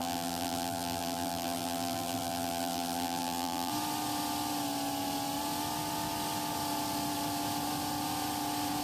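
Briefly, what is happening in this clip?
A 3-inch FPV quadcopter's brushless motors and propellers whine, heard close up, over an even hiss.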